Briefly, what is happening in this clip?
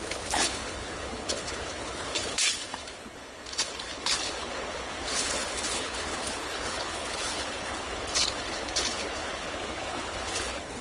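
Dry sticks and branches snapping and cracking as they are broken by hand, with sticks clattering onto a pile; a scattered string of sharp cracks.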